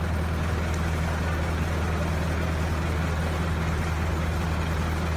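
Engine of a Chance Rides C.P. Huntington miniature park train locomotive idling with a steady low hum.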